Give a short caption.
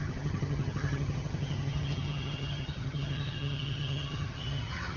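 Street traffic: motorcycles and cars passing with a steady low engine rumble, and a few short high-pitched beeps or chirps now and then.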